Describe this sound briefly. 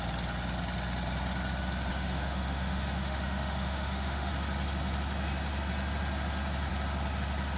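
1969 Minneapolis-Moline G1050's LP-gas six-cylinder engine running steadily under way as the tractor drives across the field.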